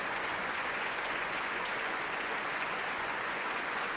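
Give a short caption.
Concert audience applauding steadily, an even, unbroken wash of clapping that neither builds nor fades.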